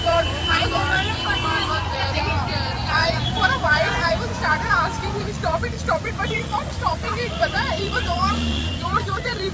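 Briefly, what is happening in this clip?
A woman talking over the steady engine and road rumble of a moving auto-rickshaw, heard from inside the cabin.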